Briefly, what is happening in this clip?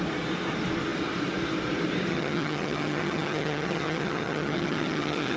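Shower running close by in a small bathroom: a steady, loud hiss of water spray that does not change.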